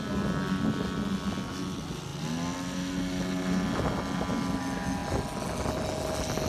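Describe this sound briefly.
Engines of several large-scale radio-controlled WW2 warbird models running on the ground as they taxi and take off.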